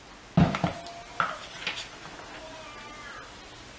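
Several sharp knocks and clicks of hard objects being handled, the loudest about half a second in, then a faint wavering pitched sound a little past halfway.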